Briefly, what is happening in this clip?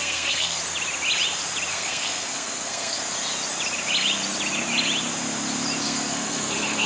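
Rainforest ambience: many birds chirping over a steady high insect drone.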